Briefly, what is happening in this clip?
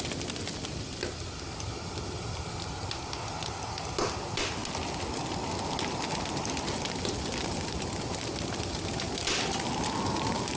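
Crackling wood fire.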